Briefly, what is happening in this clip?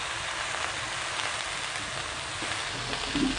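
Cut vegetables (potato, brinjal, pointed gourd and ridge gourd) sizzling steadily as they fry in mustard oil in an aluminium kadai.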